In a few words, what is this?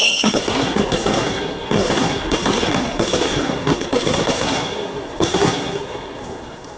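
fireworks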